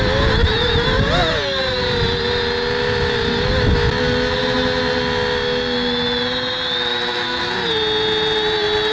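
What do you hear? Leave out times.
Whine of a drone's electric motors and propellers, heard up close from its onboard camera, several tones rising and falling in pitch as the throttle changes.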